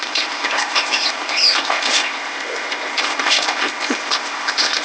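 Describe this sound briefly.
Scattered light clicks and knocks of chainsaw parts and hand tools being handled as the guide bar, chain and plastic clutch cover are fitted back onto the saw, over a faint steady hum.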